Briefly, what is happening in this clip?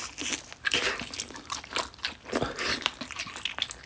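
Close-miked biting, tearing and chewing of marinated grilled beef short ribs (LA galbi) as the meat is pulled off the bone with the teeth: quick, irregular crunchy clicks.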